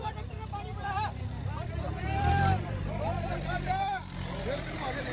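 John Deere tractor's diesel engine running under heavy load against a chained drag, revving up about two and a half seconds in, with men in the crowd shouting over it.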